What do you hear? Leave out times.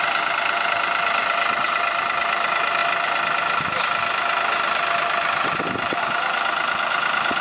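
Tractor engine running while it drives a Kartar 933 round straw baler baling paddy straw, the baler's mechanism adding a steady whine of several tones.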